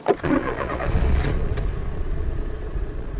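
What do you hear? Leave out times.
Small clicks of a key at the ignition.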